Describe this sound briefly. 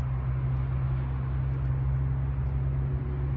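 Low rumble of distant motor engines, swelling and fading several times.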